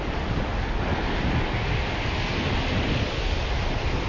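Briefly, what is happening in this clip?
Strong wind blowing over the microphone.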